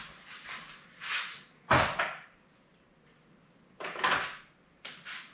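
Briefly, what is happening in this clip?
Scattered knocks and scuffs of someone moving about and handling things in the garage.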